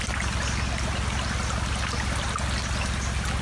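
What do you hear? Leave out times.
Shallow stream water trickling and splashing as a person wades through it and rinses fish by hand in the water.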